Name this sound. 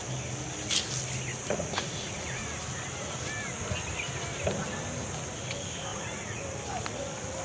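knife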